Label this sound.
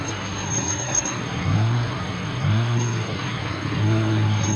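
car engine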